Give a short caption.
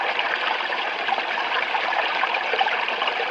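Shallow stream running steadily over a small rocky cascade: an even, unbroken rush and trickle of water.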